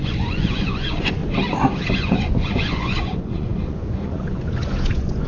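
Wind buffeting the microphone on a kayak out on the ocean, a steady low rumble, with water around the hull. Faint wavering high sounds come and go during the first half.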